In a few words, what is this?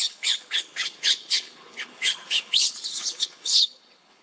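baby monkey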